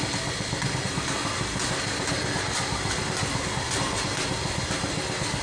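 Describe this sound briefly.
Steady low rush of a gas burner on high flame under a tawa, with a few faint taps of a wooden spatula on the bread and pan.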